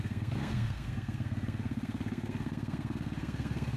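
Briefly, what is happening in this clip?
Off-road dirt bike engine running at low revs, with about four short throttle blips that rise and fall in pitch as the bike is worked up a rocky ledge.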